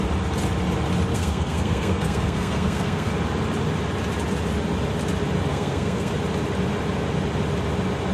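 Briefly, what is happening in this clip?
Mitsubishi Fuso Aerostar city bus running: a steady engine and drivetrain drone mixed with road noise.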